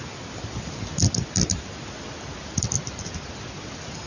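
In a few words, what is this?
clicks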